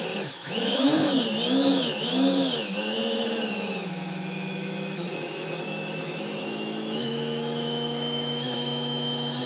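Four small brushless quadcopter motors, driven by KISS 24A ESCs, spinning with no propellers fitted on a first power-up: a high whine that rises and falls several times as the throttle is worked. It then settles into a steady whine that steps up in pitch once, about seven seconds in.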